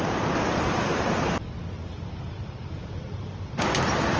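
River rapids rushing: a steady wash of water noise that drops much quieter about one and a half seconds in, then returns at full level near the end, with a brief click just after.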